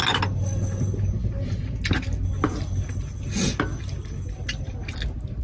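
Mukbang eating sounds: a short noisy burst of mouth noise at the start, then a few light clinks of a metal spoon on the dish as rice is scooped, over a steady low hum.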